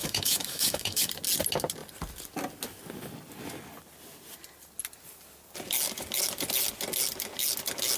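Socket ratchet on an extension loosening a 12 mm seat mounting bolt: metallic clicks and rattles of the tool, a short pause about halfway, then a fast run of ratchet clicks near the end.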